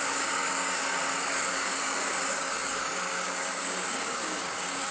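Interskol angle grinder cutting metal with an abrasive cut-off disc: a steady motor whine under a harsh grinding hiss. The level drops slightly about three seconds in.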